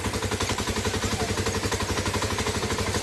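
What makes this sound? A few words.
vehicle engine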